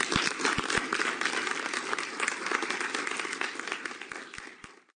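Audience applauding: a dense patter of many people clapping, easing off slightly and then cutting off suddenly near the end.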